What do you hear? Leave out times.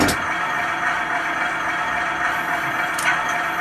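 Model diesel railcar's recorded sound.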